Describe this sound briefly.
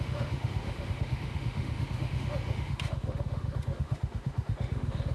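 Motorcycle engines idling close by.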